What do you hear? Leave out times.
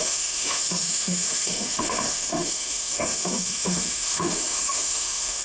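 Garlic, bell pepper and carrots sizzling in oil in a pot, with a wooden spatula scraping and knocking against the pot as they are stirred.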